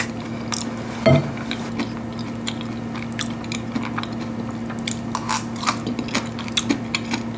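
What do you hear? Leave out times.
A metal spoon clinking and scraping against a ceramic bowl while eating, with a steady low hum underneath.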